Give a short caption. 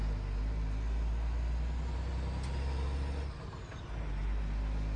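Freightliner Classic's Detroit Diesel engine heard from inside the cab, pulling away and accelerating through the gears.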